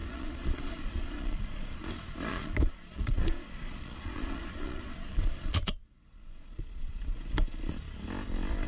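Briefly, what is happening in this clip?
KTM 250 SX two-stroke motocross bike under race riding, the engine revving up and down over and over.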